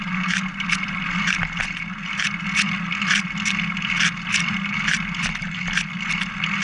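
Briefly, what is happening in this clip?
Single-speed bicycle ridden along a trail, heard from a camera mounted on its top tube: steady tyre and frame noise, with frequent irregular clicks and rattles.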